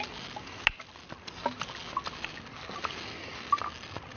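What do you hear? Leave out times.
Katadyn ceramic hand-pump water filter being pumped.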